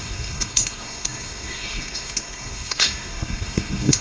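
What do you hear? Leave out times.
Wood fire crackling in a metal fire ring: irregular sharp pops and ticks.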